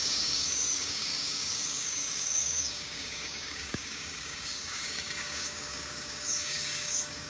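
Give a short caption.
Shop vac running steadily, sucking up the water that drains out of a front-loading washer's open drain pump filter housing.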